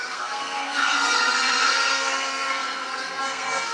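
A steady droning background with several held tones, at moderate level and without speech.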